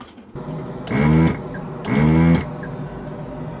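Small bench fume extractor fan switched on about half a second in and running steadily. Two short louder sounds of about half a second each come about a second apart.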